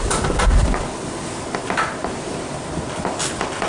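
Writing on a board: a dozen or so light, irregular taps and clicks, with a dull low thump about half a second in.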